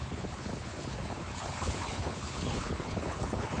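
Steady wind rushing over the microphone of a moving motorcycle, mostly a low rumble. The sound cuts out for an instant near the end.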